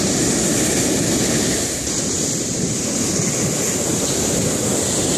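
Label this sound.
ocean surf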